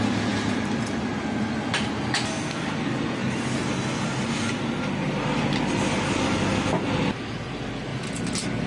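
Thin steel transformer laminations clicking and clinking a few times as they are slid and pressed into the coil bobbins, over a steady background rumble.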